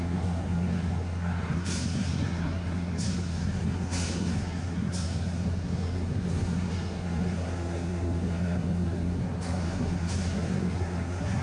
Soundscapes > Indoors
Someone cutting glass and fusing it in a workshop. Recorded on phone.